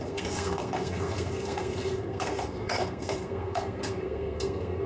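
Yogurt raita being mixed in a steel saucepan, first by hand and then with a metal spoon that clinks against the side of the pan several times in the second half. A steady low hum runs underneath.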